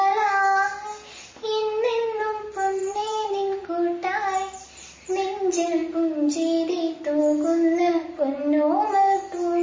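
A young woman singing solo without accompaniment. She holds long notes with slow pitch bends and breaks briefly for breath twice.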